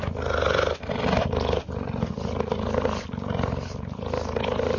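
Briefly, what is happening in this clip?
Cheetah vocalising.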